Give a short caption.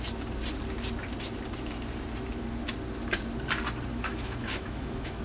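Scattered light clicks and taps of small parts being handled on a workbench, over a steady low hum.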